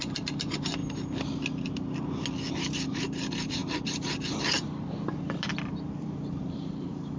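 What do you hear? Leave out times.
Hand file rasping in quick back-and-forth strokes on the pad slots of a rusty Land Rover LR4/LR3 front brake caliper bracket, scraping off rust and brake dust so the new pad clips sit flat.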